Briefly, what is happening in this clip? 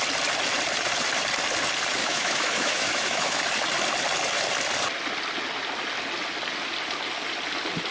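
Water gushing and splashing from an outdoor standpipe tap, loud and steady.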